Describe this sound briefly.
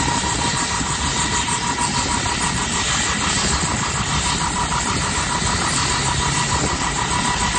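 Turbine engine of a Huey-type medium helicopter running during start-up, with the main rotor turning slowly. A steady whine sits over a low rumble, with a faint regular pulsing from the rotor.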